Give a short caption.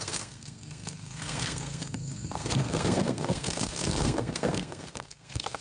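Leaves and dry twigs rustling, crackling and snapping irregularly as someone pushes a hand and camera through dense brush.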